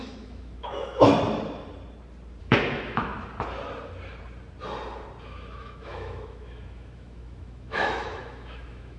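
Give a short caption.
A man breathing hard and gasping for air, out of breath from an exhausting run of push-ups and pull-ups.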